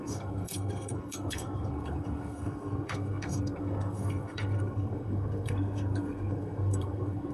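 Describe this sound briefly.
A metal spoon and fork click and scrape against a plastic bowl of rice in scattered, irregular clicks.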